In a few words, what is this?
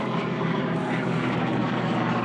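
engine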